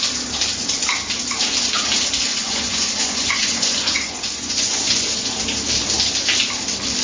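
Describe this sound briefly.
Water spraying from a freshly refitted shower head onto the tiled wall and a hand.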